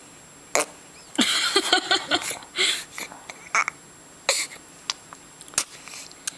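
Five-month-old baby making wet mouth noises with his fingers in his mouth: a spluttering burst about one and a half seconds in, then a string of sharp lip smacks and clicks.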